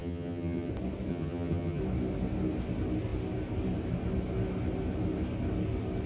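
Steady low rumbling drone with a few faint held tones, a 'sound of space' ambient track: electromagnetic recordings turned into audible sound.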